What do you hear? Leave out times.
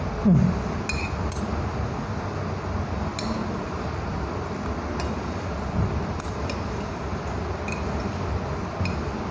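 A metal fork clinks and scrapes against a plate of instant fried noodles.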